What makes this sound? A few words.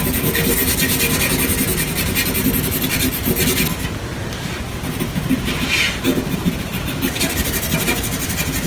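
pencil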